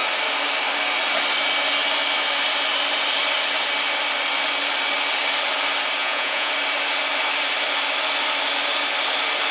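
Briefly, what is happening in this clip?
Steady blower-like hiss with a faint hum, from a TIG welding station while stainless steel is welded to a 1/2-inch turbo flange: the welder's running fans, the respirator blower and the arc. The sound holds at an even level, with a few faint steady tones.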